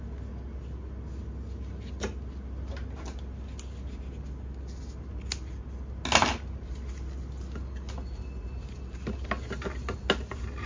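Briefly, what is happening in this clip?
Handling of a camera's retail packaging: scattered light clicks, taps and rubbing of cardboard, a paper-pulp tray and power cables.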